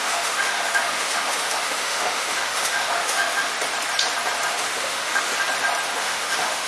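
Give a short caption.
Steady heavy rain falling and splashing on a hard surface, a dense, even hiss.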